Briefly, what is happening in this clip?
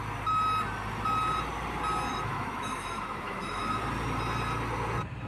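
LiuGong 848H wheel loader's diesel engine running.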